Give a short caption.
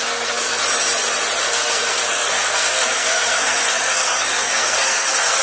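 Octa Takayama electric cloth cutting machine switched on, its motor running with a steady high whine as the blade cuts through the fabric.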